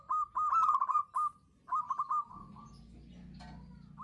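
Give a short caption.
Zebra dove calling.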